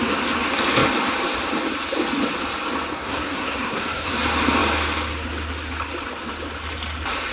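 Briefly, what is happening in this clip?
Sea washing in over a concrete slipway, a steady rushing of small waves, with gusts of wind buffeting the microphone.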